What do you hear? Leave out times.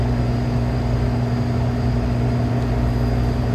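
Steady low electrical hum of running equipment.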